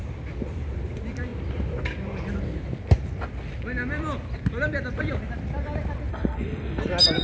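Distant shouts of players across a football pitch, with one sharp thud of the ball being kicked about two and a half seconds in, the loudest sound here.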